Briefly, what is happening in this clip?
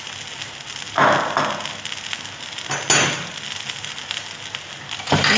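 Rice batter sizzling in hot oil as small spoonfuls are poured into the cups of a non-stick paniyaram pan, a steady frying hiss.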